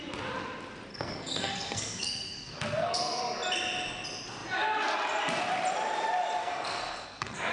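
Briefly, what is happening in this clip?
A basketball being dribbled on a hardwood gym floor during a game, with players' voices calling out. It all echoes in a large gymnasium.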